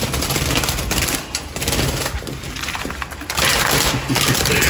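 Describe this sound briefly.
Budgerigars flapping their wings and scrambling inside a wire cage as a hand reaches in.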